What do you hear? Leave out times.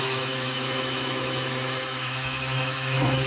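Electric stick blender running steadily, its blade submerged in a bucket of cold process soap batter, mixing the oils and lye solution toward emulsion.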